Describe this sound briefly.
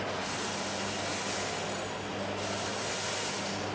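HT-11 tea bag packing machine (string-and-tag type) running.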